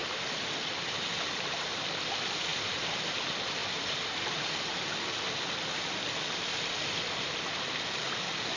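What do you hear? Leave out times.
River water flowing steadily in a continuous rushing babble.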